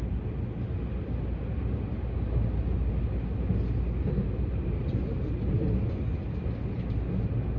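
Steady running noise of an E257-series limited express train heard from inside the passenger car at speed: a constant low rumble of wheels on rail and the train running.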